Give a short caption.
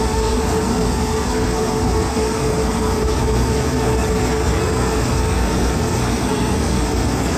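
Steady mechanical hum and hiss of background machinery, with faint steady tones and a couple of faint clicks.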